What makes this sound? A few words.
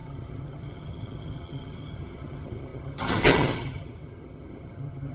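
whoosh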